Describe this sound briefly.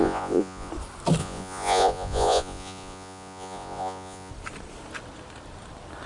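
Handling noises from small plastic mating nucleus hives being opened and fed: scattered clicks, scrapes and crunches in several clusters.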